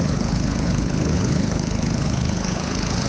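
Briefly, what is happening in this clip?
Go-kart engine running under load from on board the kart, its pitch rising and falling with the throttle through the corners.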